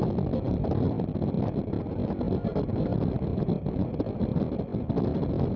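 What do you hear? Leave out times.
Passenger coaches of a moving train running along the track: a steady rumble of wheels on rails, with wind buffeting the microphone at the open window.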